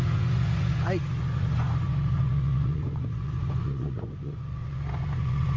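Mitsubishi Lancer GTS four-cylinder engine idling steadily with a constant low drone.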